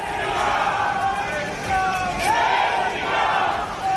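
A large crowd of protesters shouting slogans together, many voices drawn out on long calls over a loud, continuous din.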